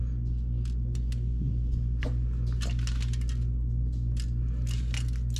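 Brown sugar crumbs and fingertips lightly ticking and crinkling on the aluminium foil lining a baking pan, in scattered small clicks, over a steady low hum.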